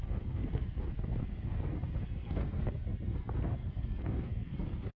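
Heavy wind buffeting the microphone of a camera riding along on a road bike at speed, a dense low rumble that cuts off suddenly about five seconds in.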